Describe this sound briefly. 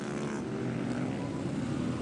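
Supermoto motorcycle engines revving up and dropping back again and again as the bikes brake into corners and accelerate out, with more than one bike heard at once.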